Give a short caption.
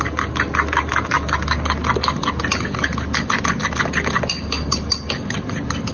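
A metal fork beating eggs and grated parmesan in a ceramic bowl, a fast, steady run of light clicks as the fork strikes the bowl, mixing a carbonara sauce.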